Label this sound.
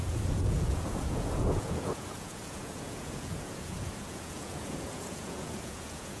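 thunderstorm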